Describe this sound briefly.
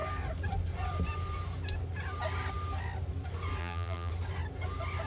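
Meerkats giving soft chirps and clucks.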